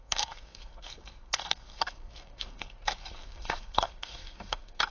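A fork stirring and mashing crushed tinned pineapple with sugar and spice in a wooden bowl: irregular wet squelches and sharp clicks as the fork knocks against the bowl.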